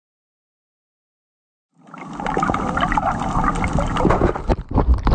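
Silence for about two seconds, then muffled water noise from a camera in the water fades in, with bubbling, wavering tones and irregular knocks.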